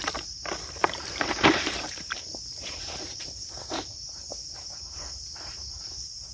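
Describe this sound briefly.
A steady, high chorus of insects throughout.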